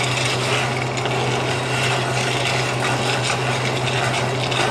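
Wooden spatula stirring roasting coffee beans around a cast-iron skillet: a steady scraping rattle of beans on iron with scattered small ticks. A fan hums steadily underneath.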